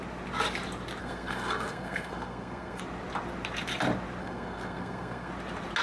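Plastic rib package crinkling and rustling as it is squeezed over an aluminium foil pan, with a few sharp knocks, the loudest near the end. A steady faint low hum runs underneath.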